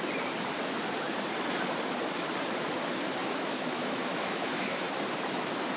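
Steady rush of water from a waterfall and stream pouring into a rock pool.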